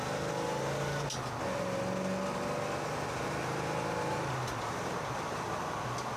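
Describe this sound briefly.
Engine of a 1965 Chevrolet Malibu SS accelerating hard, heard from inside the cabin. Its pitch climbs and steps back down as the Muncie four-speed is shifted through the gears.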